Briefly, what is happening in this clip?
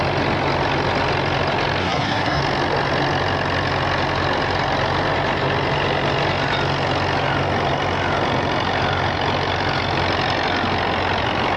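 Nuffield 460 tractor engine running steadily while pulling a loaded manure spreader.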